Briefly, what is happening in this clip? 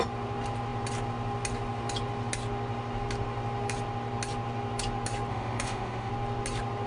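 Metal spatula clanking and scraping against a carbon-steel wok as noodles, vegetables and beef are stir-fried.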